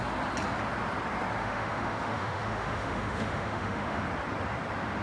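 Steady background traffic noise: an even, unbroken hum with no distinct events.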